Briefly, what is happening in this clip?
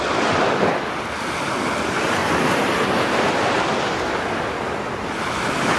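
Small sea waves breaking and washing onto the shore.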